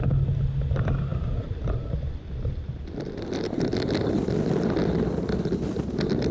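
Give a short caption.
Toyota Tacoma driving on a gravel dirt road: a steady low engine hum and tyre rumble with a crackle of gravel under the tyres, and wind buffeting a microphone mounted outside on the truck.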